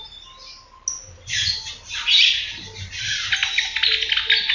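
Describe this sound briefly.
A caged konin parakeet chattering.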